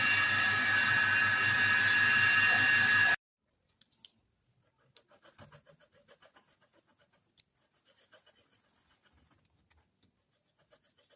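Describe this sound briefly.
Small lathe running steadily with a high whine, spinning a turned handle while it is polished with a cloth.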